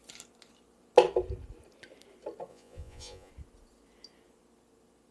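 Small kitchen handling sounds as a bottle of red wine vinegar is opened and a plastic measuring spoon readied: a few light clicks, one sharp clack about a second in, and soft knocks around three seconds, over a faint steady hum.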